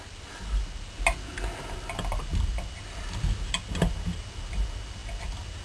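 A few light metallic clicks and taps as a dial test indicator and its stand are handled and set against the hot cap, the sharpest about a second in and again about four seconds in, over a low steady rumble.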